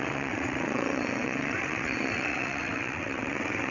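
Steady street traffic noise at a busy intersection, with vehicle engines running.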